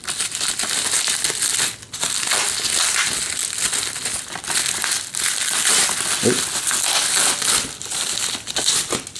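Plastic bubble wrap crinkling and crackling as hands unwrap it, with a short lull about one and a half seconds in.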